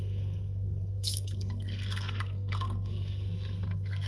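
Milk pouring from a carton into a glass measuring jug, in a few short splashing pours, over a steady low hum.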